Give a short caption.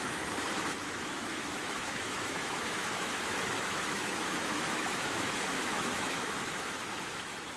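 Small woodland waterfall: water running steadily over rocks into a shallow stream.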